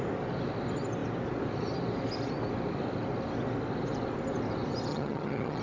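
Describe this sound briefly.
EMD diesel-electric locomotive engines running steadily with a low, even rumble that slowly grows a little fainter. Small birds chirp over it.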